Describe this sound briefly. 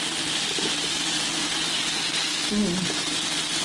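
Salmon fillets sizzling steadily on a hot grill plate set over a hot pot, with tongs moving them about.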